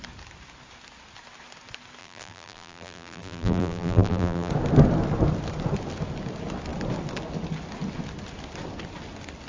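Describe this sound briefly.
Steady rain falling, with rolling thunder.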